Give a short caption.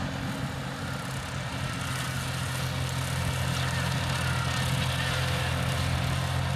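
Ferrari Cobram 65 RS compact tractor's diesel engine running steadily at an even pitch while the tractor pulls a slasher mower through long, previously uncut grass.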